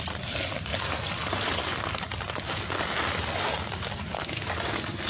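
Soft rustling and crackling in dry leaf litter and twigs, with a few sharp clicks, the clearest about four and a half seconds in.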